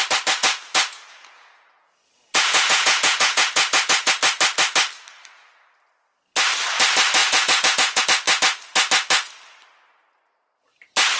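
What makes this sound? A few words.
pistol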